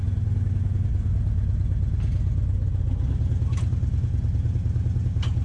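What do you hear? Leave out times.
Motorcycle engine idling steadily, a low even hum with a fine pulse.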